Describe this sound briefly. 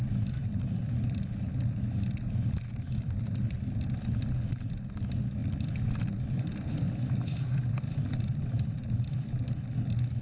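Steady low rumble of wind and road vibration on a GoPro camera mounted on a mountain bike rolling along an asphalt road.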